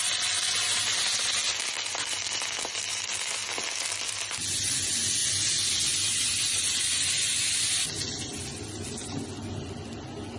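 Beef sizzling as it sears, a steady hiss with dense crackling from about two to four and a half seconds in; the sizzle grows a little quieter about eight seconds in.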